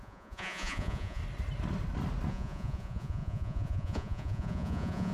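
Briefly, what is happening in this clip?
Yamaha V Star 1300's V-twin engine running.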